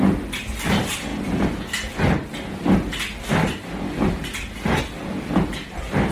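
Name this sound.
sit-ups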